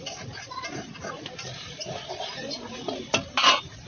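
Metal slotted spoon stirring soya chunks in a kadai of hot oil, scraping and clicking against the pan, with one louder clink about three seconds in.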